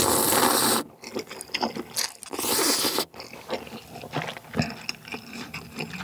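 Cold buckwheat noodles (mul-naengmyeon) slurped in two loud slurps, a long one of about a second and a half and a shorter one about two and a half seconds in. After that come chewing and small wet mouth clicks.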